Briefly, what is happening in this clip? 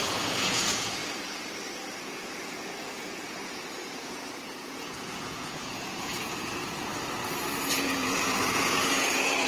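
MTA city buses driving past close by.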